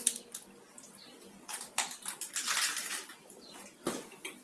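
A person biting into and chewing a hot dog layered with crisp iceberg lettuce: crackly, wet mouth and crunch sounds, densest about one and a half to two and a half seconds in, with a sharp click about a second later.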